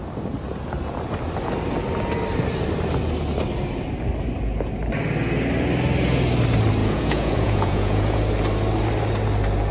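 Jeep Wrangler driving slowly past on a rocky dirt trail: the engine runs at low revs with a steady low hum, and the tyres crunch and click over loose gravel and stones. It is loudest just past the middle as it goes by.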